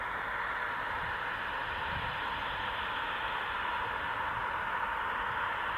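Two-seat Eurofighter Typhoon's twin Eurojet EJ200 turbofans running at low taxi power, a steady rushing jet whine that grows slightly louder as the aircraft turns toward the listener.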